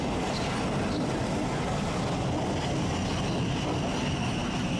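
Class 707 electric multiple unit running past at the platform: a steady, loud rumble of wheels on the rails and the moving carriages.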